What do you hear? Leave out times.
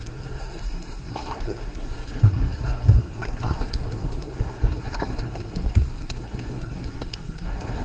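Underwater sound picked up through an action camera's housing: a muffled rumble and wash of moving water, with many scattered sharp clicks and crackles.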